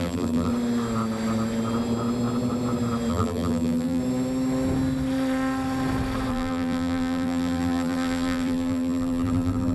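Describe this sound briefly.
Electric motors and propellers of a small camera drone, heard up close from the camera it carries: a loud, steady buzzing hum that wavers slightly.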